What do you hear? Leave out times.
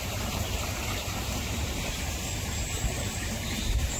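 Steady trickling and running water of a garden koi pond.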